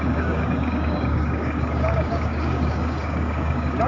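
Pickup truck engine running with a steady low hum.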